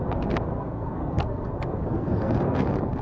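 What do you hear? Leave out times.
Wind buffeting the microphone of a camera on a moving motorbike, over the steady run of the bike's engine and tyres on the road, with frequent crackles throughout.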